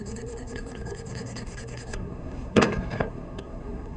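Fine 320-grit hand stone rubbed back and forth in rapid, even strokes over a hardened steel Jacobs drill-chuck jaw to take off burrs; the stroking stops a little over two seconds in. About a second later comes a brief louder clatter.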